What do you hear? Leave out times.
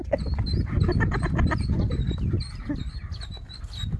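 A dog barking repeatedly over a low rumbling background noise.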